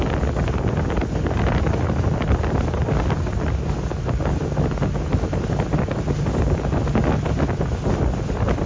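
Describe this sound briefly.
Wind buffeting the microphone over the rush of water and the drone of sportfishing boats' engines running at speed.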